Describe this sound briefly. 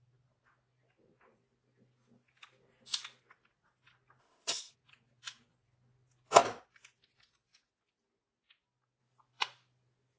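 Rusty old Goodell-Pratt hand drill being handled.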